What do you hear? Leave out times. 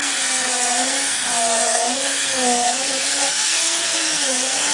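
Handheld electric sander running against an ipil hardwood sofa frame.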